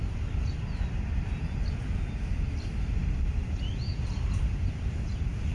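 Intermodal freight train's wagons rolling past with a steady low rumble, while a few short bird chirps sound above it.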